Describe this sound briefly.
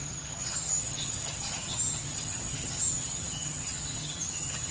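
Chihuahuas play-fighting, heard as scattered short scuffles and small sharp sounds.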